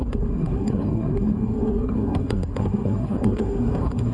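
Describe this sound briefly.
Loud steady rumble of an aerotow take-off roll inside a glider cockpit: the Remos G3 tow-plane's engine at take-off power, mixed with wind and the glider rolling on the runway, with scattered knocks and rattles.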